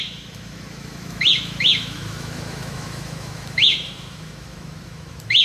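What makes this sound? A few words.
bird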